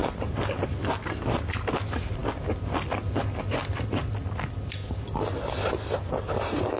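Crunchy biting and chewing of a roasted bamboo shoot: a run of crisp crunches, roughly three a second. About five and a half seconds in, a fresh bite brings a denser burst of crackling.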